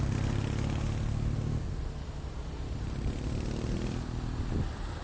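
Vintage military jeep's four-cylinder engine passing close by, loud for the first two seconds and then fading, as a second jeep's engine approaches.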